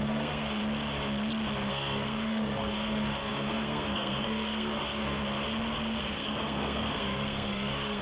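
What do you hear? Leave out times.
John Deere pulling tractor's diesel engine running loud at a steady pitch.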